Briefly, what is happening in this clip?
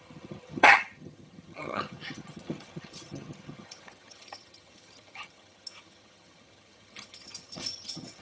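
Pug-mix puppy barking.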